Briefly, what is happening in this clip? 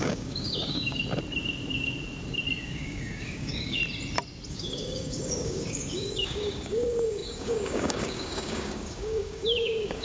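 Songbirds singing in woodland: many short whistled phrases and trills from several birds, over a lower cooing call.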